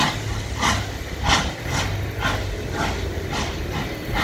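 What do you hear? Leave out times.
Steam-hauled passenger train of the Ol49 locomotive moving on the track.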